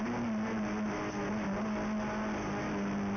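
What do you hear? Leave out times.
Renault Clio III Cup race car's 2.0-litre four-cylinder engine heard from inside the cabin, running hard at high revs. Its pitch stays mostly steady, with a few small steps and brief wavers.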